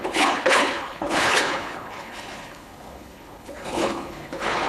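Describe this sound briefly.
Metal filling knife scooping wood filler from a plastic tub and scraping it across the worn wooden edges of an old desk, in many short strokes.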